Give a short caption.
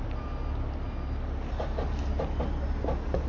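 Diesel engine of a heavy rotator tow truck running at a steady idle, a low continuous rumble.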